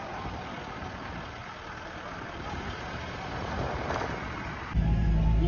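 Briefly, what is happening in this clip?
A car's engine and road noise heard while driving, steady throughout.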